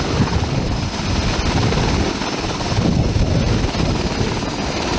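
Mil Mi-26 heavy-lift helicopter with its eight-blade main rotor and twin turboshaft engines running as it settles onto its wheels: a loud, pulsing low rumble of rotor and engine noise.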